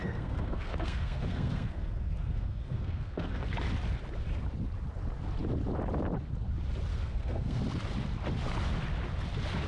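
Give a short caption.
Wind buffeting the microphone of a camera on a Laser dinghy under sail, over the steady rush and splashing of water along the hull.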